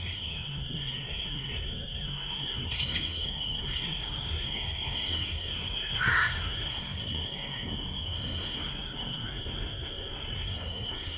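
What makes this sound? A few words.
bird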